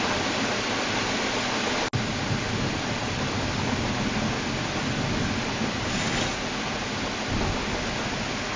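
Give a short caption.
Heavy rain falling steadily.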